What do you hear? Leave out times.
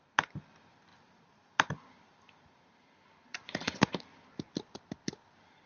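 Scattered sharp clicks from a computer mouse and keyboard.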